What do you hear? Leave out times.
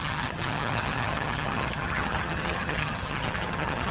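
Steady wind buffeting the microphone, mixed with road noise, while moving along a road.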